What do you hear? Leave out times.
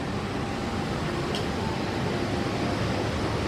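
Diesel-electric locomotive idling during a station stop: a steady, loud engine rumble, with a few short hisses.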